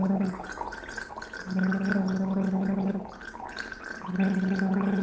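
A woman gargling water while switching her voice on and off: three held voiced hums of a second or more each, with plain bubbling gargle between them. This is a voice-training exercise of steady exhalation with the voice alternately on and off.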